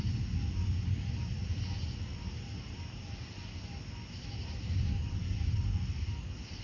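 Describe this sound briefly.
Distant thunder rumbling low in slow swells.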